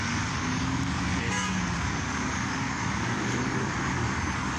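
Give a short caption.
Road traffic on a busy city street: a steady wash of car and van noise, with engine hum rising and falling as vehicles pass.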